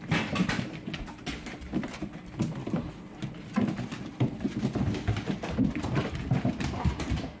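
Dogo Argentinos play-wrestling on a tile floor: irregular clicking and scrabbling of claws and paws, with scuffling bodies.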